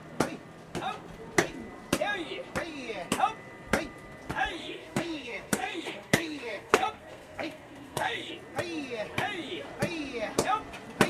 pounding mochi in Nara by Biagio Azzarelli